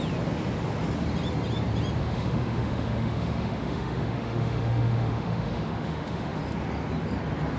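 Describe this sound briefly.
Low, steady engine hum of a vehicle running nearby, swelling and easing.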